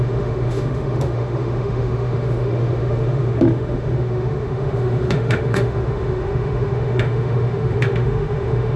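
A steady low hum, with one sharp knock about three and a half seconds in and a handful of light clicks and taps after it, from hands working at a bathroom sink and reaching into its drain.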